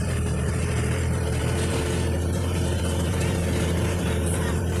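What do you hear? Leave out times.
Passenger bus engine running steadily with road noise, heard from inside the bus on winding ghat bends.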